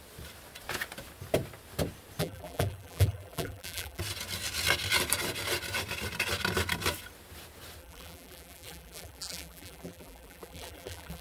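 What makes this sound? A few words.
scraping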